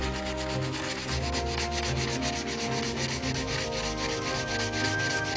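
Quick, even back-and-forth sanding strokes on a plastic model ship's hull, smoothing away the glued seam line.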